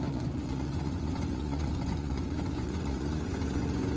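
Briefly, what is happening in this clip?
Chevrolet Vega drag car's engine running loud and lumpy.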